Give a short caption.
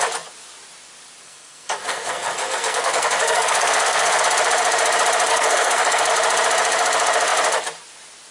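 Overlocker (serger) stitching a long seam on jacket fabric.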